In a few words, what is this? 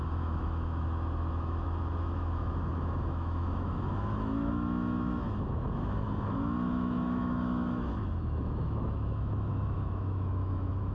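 ATV engine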